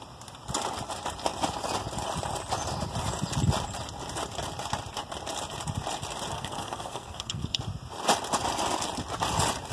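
Irregular small clicks and knocks with rustling as pump fittings and parts are handled, a little busier near the end.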